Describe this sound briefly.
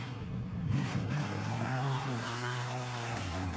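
Lifted one-ton class mud race trucks' engines revving hard, their pitch climbing and dropping again and again as the throttle is worked.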